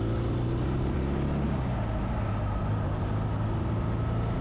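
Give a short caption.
BMW motorcycle engine running while riding through city traffic.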